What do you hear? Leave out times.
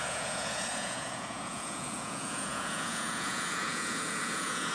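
Large-scale model Mil Mi-24 helicopter in flight: its Taurus turbine gives a steady high whine over the rotor noise.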